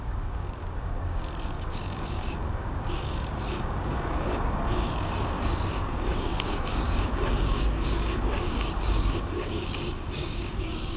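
Micro hobby servos buzzing and grinding as they tilt a plywood pan-tilt mount, with a high gear noise that keeps cutting in and out as the servos start and stop.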